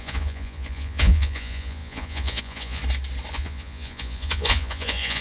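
Handling noise as a postal packet is opened by hand: rustling and crinkling with scattered clicks, and a louder knock about a second in and another near the end, over a steady low rumble.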